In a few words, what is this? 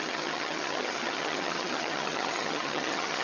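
waterfall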